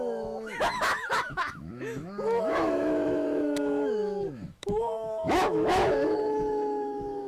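A dog howling in long drawn-out notes that slide down in pitch at their ends. Short sharp yelps break in about half a second in and again about five and a half seconds in.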